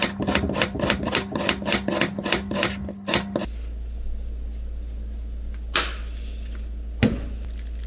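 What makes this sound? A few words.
running water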